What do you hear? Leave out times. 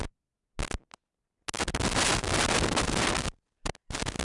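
Microphone handling noise: a run of sharp thumps and bumps on a live mic.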